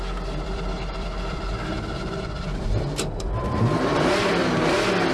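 Ford Mustang's engine heard from inside the cabin, running steadily, then revved from about three seconds in, its pitch swinging up and down several times. A single sharp click just before the revving starts.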